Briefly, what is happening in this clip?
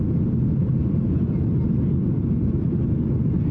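Steady, deep engine and airflow noise inside the cabin of a Boeing 737-800 climbing out after takeoff, even in level with no changes.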